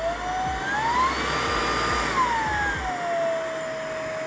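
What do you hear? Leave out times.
Oraimo cordless stick vacuum's 380 W brushless motor running, its whine stepping between suction settings as the plus and minus buttons are pressed.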